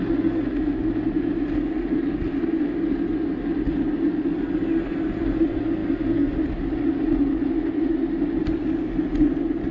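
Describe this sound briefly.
Steady rolling noise of a bicycle being ridden, heard from the bike: a constant hum from the tyres on the path, with a few light clicks along the way.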